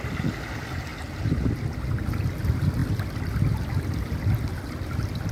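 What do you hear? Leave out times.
Shallow stream water trickling over a pebbly bed, with uneven low gusts of wind buffeting the microphone.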